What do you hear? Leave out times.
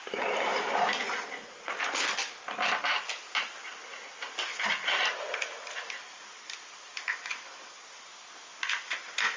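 Irregular soft clicks and short bursts of rustling, with a few sharper clicks: handling noise of small objects.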